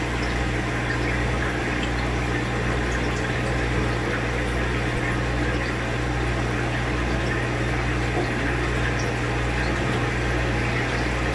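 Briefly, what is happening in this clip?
Aquarium wave-maker pump and air bubbler running in the turtle tank: a steady low hum with an even pulse under a constant bubbling of water. A few light knocks come through.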